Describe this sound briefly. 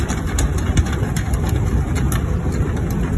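Hoofbeats of a horse moving over an arena's sand.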